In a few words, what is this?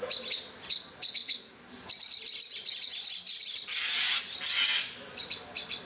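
myna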